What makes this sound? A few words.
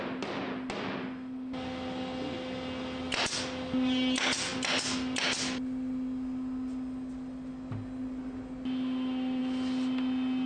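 mallet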